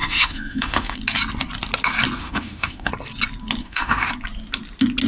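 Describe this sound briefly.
Utensil scraping and tapping against a bowl as thick date paste is scraped out of it into a pot: irregular clicks and scrapes.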